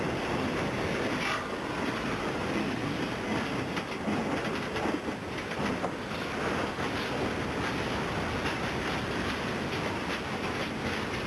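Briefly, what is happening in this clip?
Freight train cars, mostly tank cars, rolling past at close range: a steady rumble of steel wheels on rail with continuous clickety-clack as the wheels cross rail joints.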